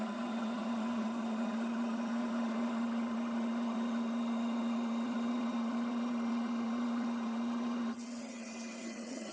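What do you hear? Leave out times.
Small table saw with a brazed-tooth circular-saw blade running with a steady hum.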